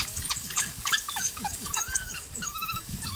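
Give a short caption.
A pack of African wild dogs squealing and twittering while feeding on a kill: many short, high, wavering calls in quick succession, over clicks and crunches of eating.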